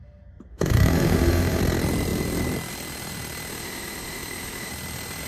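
Pneumatic air hammer hammering rapidly on a stuck front driveshaft. It starts abruptly about a second in, runs about five seconds without a break, and cuts off sharply near the end. The hammering is meant to drive loose a driveshaft carrier bearing that is stuck in its bore.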